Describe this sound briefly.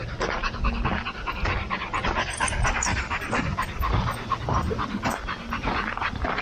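Rapid, heavy panting breaths over quick, uneven footfalls while running.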